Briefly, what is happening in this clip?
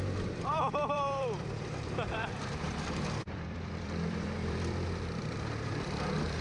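Hammerhead GTS 150 go-kart's single-cylinder engine running under throttle at speed, its pitch shifting up and down as the throttle changes, heard from the driver's seat.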